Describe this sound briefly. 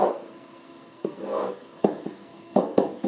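Pen strokes on an interactive whiteboard: a series of about eight short scrapes and taps as lines and letters of a table are drawn, with brief pauses between them.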